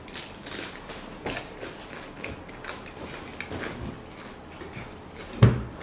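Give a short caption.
Close-up crunching and chewing of tortilla chips with guacamole: a string of short, crisp crunches.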